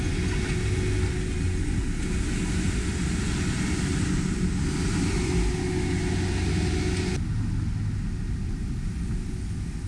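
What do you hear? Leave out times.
Road traffic and a zipper truck (barrier transfer machine) moving along the bridge, heard as a steady low rumble.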